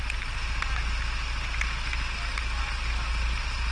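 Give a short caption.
Go-kart engine idling steadily, heard from a camera mounted on the kart, under a heavy low rumble with scattered light ticks.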